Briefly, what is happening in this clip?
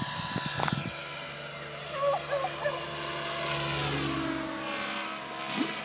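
Radio-controlled Align 550 model helicopter flying overhead: a steady high whine and rotor hum, its pitch sliding as the helicopter passes.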